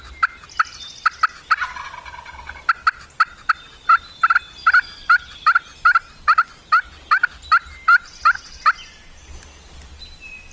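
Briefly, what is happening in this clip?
Wild turkey calling.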